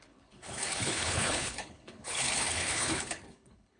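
Silver Reed SK840 knitting machine carriage pushed across the needle bed twice, a rattling mechanical run of about a second each time with a short pause between: two rows being knitted on all needles.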